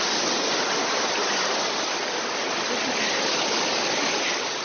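Small shore waves breaking and washing up over sand: a rushing hiss that swells twice and fades away near the end.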